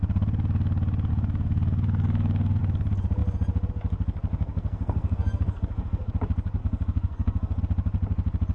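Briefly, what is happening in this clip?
ATV engine running under load as it tows three logs on a chain.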